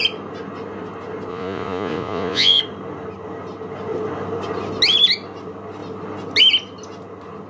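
Cockatiel giving four short, shrill rising calls a couple of seconds apart, over a steady background hum.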